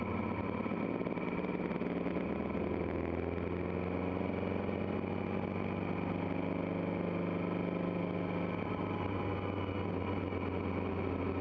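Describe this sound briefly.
Motorcycle engine running at steady road speed, its pitch easing and rising a little as the bike slows and speeds up, over a constant rush of wind and road noise.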